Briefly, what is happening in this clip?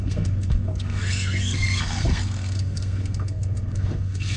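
Outboard motor idling with a steady low hum under light wind and water hiss.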